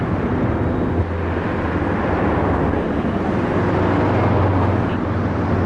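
Car engines running with street traffic noise, a steady low rumble that swells louder about three and a half to four and a half seconds in, as a car passes.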